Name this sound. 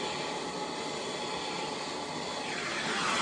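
gas torch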